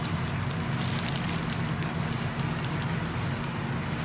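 Steady low hum of background room or equipment noise, with a few faint scattered clicks.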